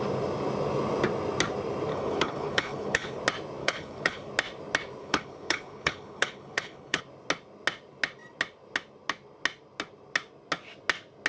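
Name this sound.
hammer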